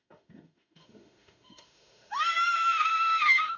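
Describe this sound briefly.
Footsteps knocking and thumping on a staircase.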